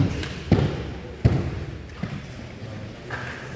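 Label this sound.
back slap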